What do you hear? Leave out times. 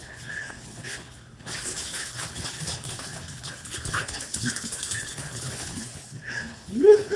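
Small dogs' claws and paws skittering and pattering on a tile floor as they race after a thrown toy.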